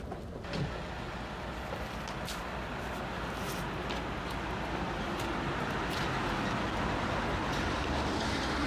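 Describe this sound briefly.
A road vehicle passing by.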